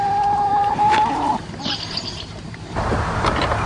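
A chicken giving one long, steady call lasting about a second and a half, followed by a brief high chirp. From about three seconds in, a steady outdoor hiss takes over.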